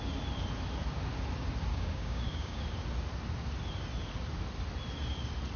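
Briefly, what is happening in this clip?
Outdoor yard ambience.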